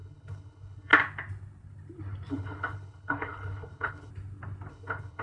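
A sharp knock about a second in, then a plastic spoon stirring thick cream and milk in an enamel pot, scraping in short repeated strokes. A low steady hum runs underneath.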